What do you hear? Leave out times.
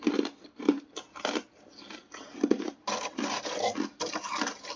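Hard ice chunks being bitten and chewed close up: a dense run of sharp crunches and cracks in quick succession.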